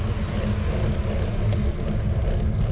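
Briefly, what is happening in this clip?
Wind buffeting the microphone of a camera riding along on a road bike, a loud, steady low rumble.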